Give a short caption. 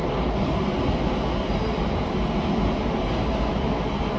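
Converted 485-series electric train pulling away over the station pointwork, its motors and wheels making a steady running noise.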